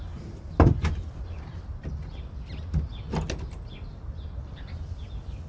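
A case set down or opened with one sharp knock, followed by a few smaller knocks and clicks as its metal-hinged lid is worked open and its contents handled.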